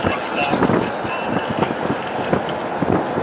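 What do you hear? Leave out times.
A car driving, heard from inside the cabin: steady road and wind noise with several short knocks, and indistinct voices under it.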